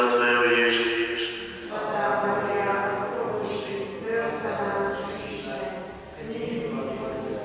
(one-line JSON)
{"title": "saint Vojtech Church, All Saints day", "date": "2011-11-02 18:01:00", "description": "inside the church during the celebration of the All Saints Day", "latitude": "50.08", "longitude": "14.42", "altitude": "206", "timezone": "Europe/Prague"}